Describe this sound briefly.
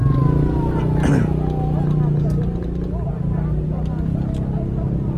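An engine running steadily with an even low pulse, under faint background voices.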